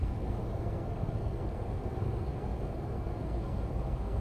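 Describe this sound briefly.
Cockpit noise of an ATR 72-600 turboprop rolling out on the runway after landing: a steady rumble from its Pratt & Whitney PW127 engines and propellers.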